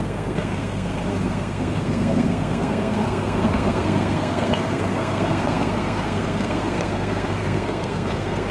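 Model train running past: the Heljan Class 58 OO-gauge diesel's motor whirs and a long rake of open wagons rolls by, wheels rumbling over the track, over a steady low hum. The rumble swells about one and a half seconds in and holds, with a sharper click near the end.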